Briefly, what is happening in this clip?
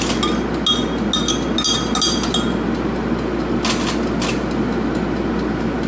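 A kitchen utensil clinking and tapping against a glass measuring cup as cilantro marinade is scraped out over foil-wrapped fish.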